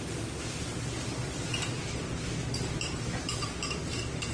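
A metal spoon clinking against a ceramic bowl and the pan, a run of sharp ringing clinks starting about two seconds in, while a mixture is poured from the bowl into a frying pan. A steady low hum runs underneath.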